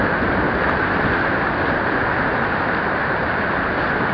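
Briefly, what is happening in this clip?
Whitewater rapids rushing loudly and steadily right around a packraft in a continuous, rocky river, with a few short knocks now and then.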